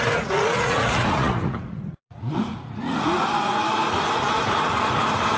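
Muscle car engines revving with tyres squealing in burnouts. The first car's wheelspin cuts off suddenly about two seconds in. A second car then revs up and settles into a steady burnout.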